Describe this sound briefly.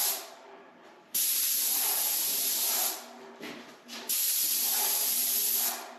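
Graco 695 airless paint sprayer's gun spraying paint in a hissing jet.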